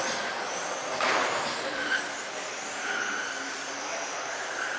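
Electric USGT RC race cars with 21.5-turn brushless motors running laps together: several motor whines swell and fade as cars pass, over a steady bed of motor and tyre noise. A sharp knock about a second in is the loudest sound, with a smaller one about a second later.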